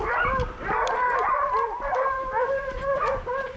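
A pack of boar-hunting dogs baying together, with many overlapping, howling calls that keep going without a break.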